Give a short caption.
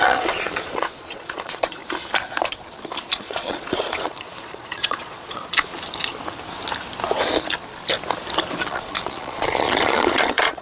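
Close-up eating sounds: several people biting and chewing braised beef short ribs and side dishes, with frequent small clicks of chopsticks and spoons against bowls and plates.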